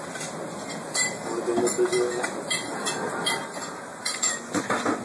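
Scattered light clinks and clatters of dishes and cutlery, a few sharp knocks among them.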